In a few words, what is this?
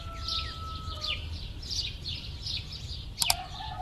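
birds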